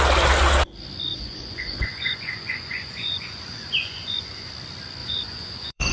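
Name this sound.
crickets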